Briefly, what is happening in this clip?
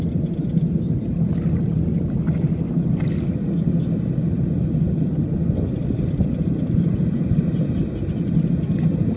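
A steady, low engine drone, with a faint constant hum under it.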